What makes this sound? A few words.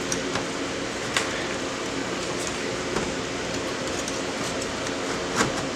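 computer case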